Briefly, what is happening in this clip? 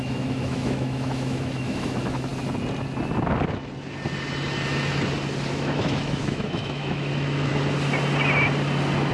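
Mercury outboard motor running steadily at speed, pushing a small boat across open water, with wind on the microphone.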